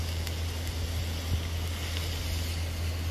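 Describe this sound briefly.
Chopped vegetables sizzling in an oiled wok over a barbecue fire as a wooden spatula stirs them, over a steady low rumble.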